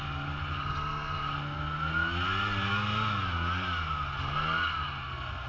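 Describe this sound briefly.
Snowmobile engine heard from the rider's seat while riding through snow. Its pitch rises and falls again and again as the throttle is opened and eased off, over a steady higher whine.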